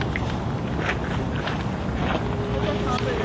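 Outdoor background noise with faint distant voices, a sharp click near the end, and a thin steady hum that starts about two and a half seconds in.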